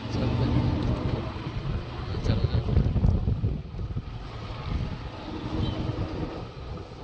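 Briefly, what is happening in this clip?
Motorcycle engine running as the bike rides along a street, with wind rumbling on the microphone; the loudness swells and eases through the ride.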